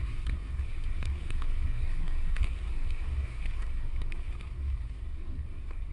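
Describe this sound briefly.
Wind rumble on a fender-mounted camera and the Ford F-150's front tyre hissing through water on wet pavement.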